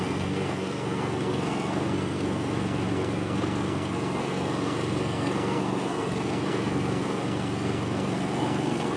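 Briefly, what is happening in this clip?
Walk-behind rotary lawn mower's small engine running steadily while mowing grass.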